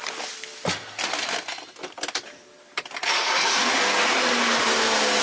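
A few clicks and knocks from inside a BMW's cabin, with a faint low hum coming on about half a second in. About three seconds in, the BMW N55 turbocharged straight-six cranks, catches and settles into a steady idle.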